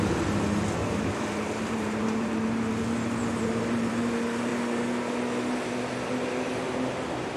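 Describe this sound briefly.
Road traffic on a city avenue.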